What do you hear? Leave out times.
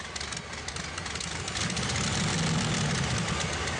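Modified pulling tractor's multiple engines idling with rapid crackling from the exhaust.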